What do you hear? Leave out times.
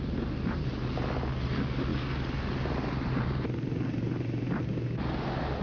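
Westland 30 helicopter landing close by, with a Lynx hovering near it: steady rotor and turbine noise over a strong low hum.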